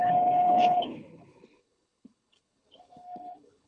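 Marker squeaking on a whiteboard as a word is written: a squeal with a steady pitch lasting about a second at the start, and a shorter, fainter one about three seconds in.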